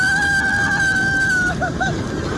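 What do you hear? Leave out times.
Roller coaster riders screaming in long held yells, the later ones rising and falling in pitch, over a steady rush of wind and train rumble on the phone's microphone.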